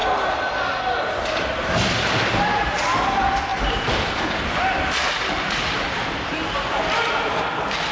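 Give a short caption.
Ice hockey play in a rink: repeated sharp knocks and slams of sticks, puck and boards, with indistinct shouts and calls from players and onlookers throughout.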